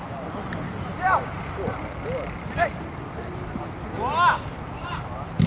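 Football players' short shouts and calls during a training match on an open pitch, with a sharp kick of the ball near the end as the loudest sound.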